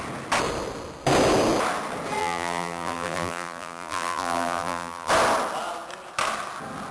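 Skateboards rolling, popping and landing on a concrete floor: a quick series of sharp cracks and thuds, about one or two a second, each ringing out in a large echoing hall.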